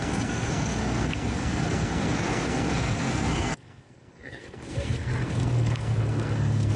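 Wind buffeting the microphone with road noise while moving along the road, cut off for about a second halfway through, then returning with a steady low hum.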